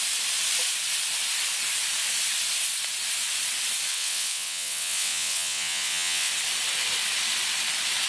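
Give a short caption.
Marinated pork belly and vegetables sizzling steadily in a frying pan over high heat while being stir-fried.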